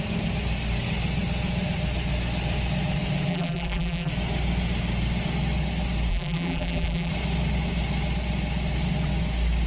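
1962 Chevrolet Corvette 'Fuelie', its fuel-injected 327 V8 idling steadily.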